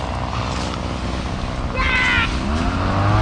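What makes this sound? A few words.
engine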